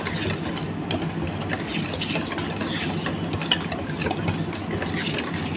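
Wire balloon whisk beating a thick mayonnaise sauce in a stainless steel bowl: a fast, continuous clatter of the wires scraping and ticking against the metal, with a steady low hum underneath.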